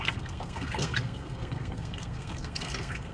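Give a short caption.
Fisher & Paykel Washsmart WA8560G1 top-loading washing machine agitating a load of dark clothes: water sloshing and splashing irregularly in the full tub over a steady low hum.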